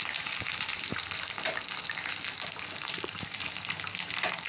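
Spices and whole dried red chillies sizzling and crackling in hot desi ghee in a small tempering pan, with many sharp pops, while a spoon stirs them.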